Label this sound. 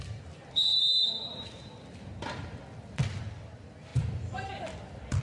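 whistle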